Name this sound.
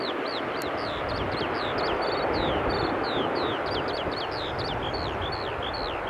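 jet airliner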